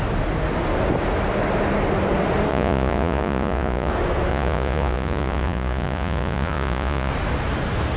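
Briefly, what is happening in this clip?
Steady city street traffic: cars, vans and buses running in the lanes alongside, a continuous low rumble, heard from a bicycle moving along the bike lane.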